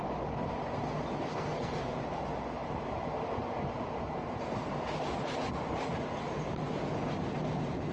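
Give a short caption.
Express passenger train running at speed, heard at an open carriage window: a steady rumble and rush of air.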